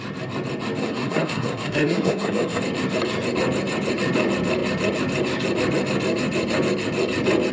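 Junior hacksaw cutting into a compression olive on a radiator pipe with quick, steady back-and-forth strokes. The cut is a diagonal slit, made part-way through, so the olive can be cracked off the pipe.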